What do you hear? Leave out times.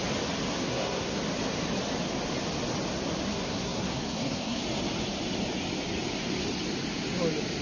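Steady rushing of water pouring through the sluice gate of a weir, an even noise with no change throughout.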